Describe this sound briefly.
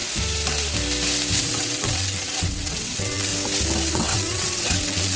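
Yellow garlic chives sizzling in hot oil in a wok, stirred and pushed about with a plastic slotted spatula. They are being fried until they wilt.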